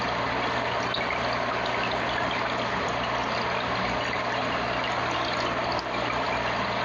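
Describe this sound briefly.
Aquarium filter running: a steady trickle and splash of water into the tank, with a low, even pump hum beneath it.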